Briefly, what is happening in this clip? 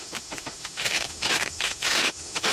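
Tape being pulled off its roll in repeated, irregular rasping strips as it is wound tightly around an epoxied aluminium mast joint to compress it.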